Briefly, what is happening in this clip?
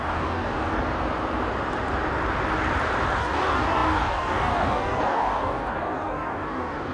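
Jet engines of a Boeing 787-9 airliner taxiing past at low power: a steady, loud rushing noise with a faint low hum.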